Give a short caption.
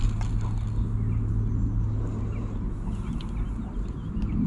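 A person quietly chewing a small, coarse wild radish leaf: faint irregular crunching and clicks.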